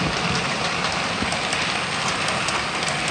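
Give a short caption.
Model diesel freight train running past.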